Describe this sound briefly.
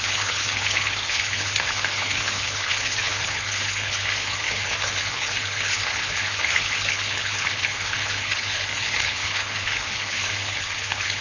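Food frying in a sac tava, a wide, shallow steel pan: a steady dense sizzle with fine crackles that slowly dies down.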